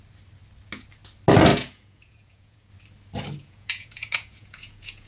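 Small hand tools and wiring parts handled on a wooden tabletop: a loud knock about one and a half seconds in and a softer one a couple of seconds later, then a quick run of light clicks as a screwdriver works the terminal screw of an electrical plug.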